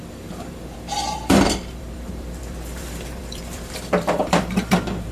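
Metal cooking pot with a metal spoon in it clanking as it is moved and set down: one loud clank about one and a half seconds in, then a quick run of lighter knocks and clinks near the end.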